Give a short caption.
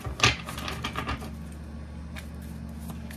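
A deck of oracle cards being riffle-shuffled by hand on a wooden table.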